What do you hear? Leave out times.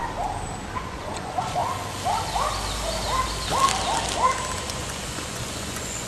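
Birds singing in woodland.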